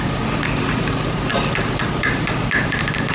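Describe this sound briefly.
Long manicured fingernails tapping on a ceramic mug, ASMR-style.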